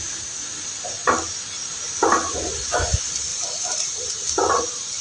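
A steel spoon spreading oil over a paratha on a hot iron tawa, making a few soft, scattered scrapes and light taps over a faint steady hiss.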